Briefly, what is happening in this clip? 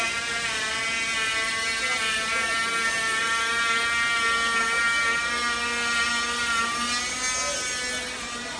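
Diesel engine of a train running with a steady droning tone.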